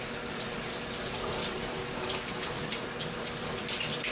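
Kitchen faucet running a steady stream of cold water into a stainless steel sink, splashing over squirrel carcasses being rinsed by hand.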